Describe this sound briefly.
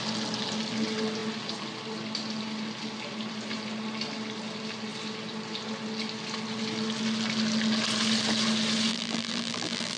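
Chopped bacon frying in its rendered fat in a pan, a steady sizzle full of fine spattering crackles as the pieces are stirred and turned.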